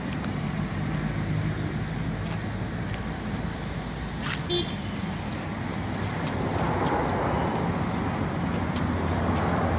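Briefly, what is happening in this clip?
Road traffic: the rumble of vehicles passing, swelling and fading several times.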